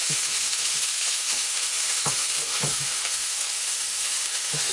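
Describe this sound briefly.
Breaded haddock fillets frying in coconut oil in a pan: a steady sizzle, with several short taps of a spatula against the pan as a fillet is lifted to be flipped.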